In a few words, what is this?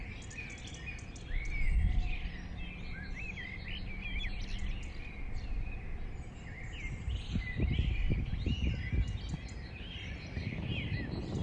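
birds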